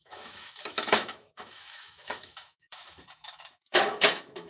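Hands squishing and kneading raw ground beef in a stainless steel mixing bowl, the metal bowl scraping and knocking against the stovetop burner cover as it is turned, loudest about three and a half seconds in.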